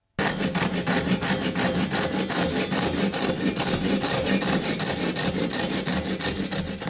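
Fine-toothed handsaw cutting a slot down into the end of a curly teak hammer handle, in quick, even strokes at about two and a half a second. The sawing starts and stops abruptly.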